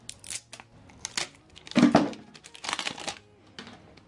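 Plastic packaging of an ink cartridge being cut with scissors and torn open, crinkling in a few short bursts, the loudest about two seconds in.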